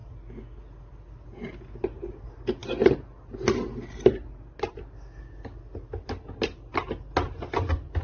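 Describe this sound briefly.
Clicks and knocks of a HiBREW capsule coffee machine being handled and its button pressed.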